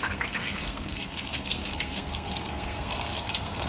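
Water spraying steadily from a garden hose onto a wooden board as it is rinsed down.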